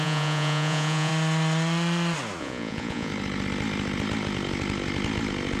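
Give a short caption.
Stihl MS 661 two-stroke chainsaw in an Alaskan chainsaw mill starting its cut into the log.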